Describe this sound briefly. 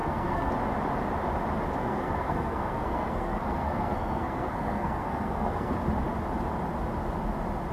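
Steady road and tyre noise from a car driving on the highway.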